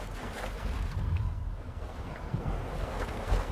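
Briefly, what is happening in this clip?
Ocean waves recorded underwater.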